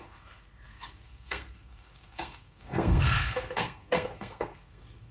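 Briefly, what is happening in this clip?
Plastic spatula knocking and scraping against a nonstick frying pan while a folded bread omelette is nudged into place: scattered light clicks.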